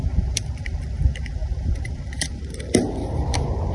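The back door of a Nikon 35 mm film SLR snapping shut with one sharp click about three seconds in, after a few fainter clicks of the door and camera body being handled.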